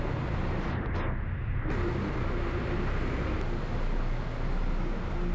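Steady street traffic noise from vehicle engines running close by, with a deep rumble.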